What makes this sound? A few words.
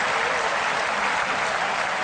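applause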